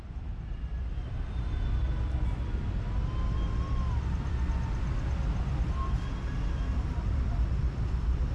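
Steady low rumble of outdoor background noise, with a faint short gliding tone about three and a half seconds in.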